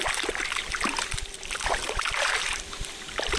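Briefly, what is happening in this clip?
Water splashing and sloshing around a hooked palometa (piranha) as it thrashes at the surface beside a kayak.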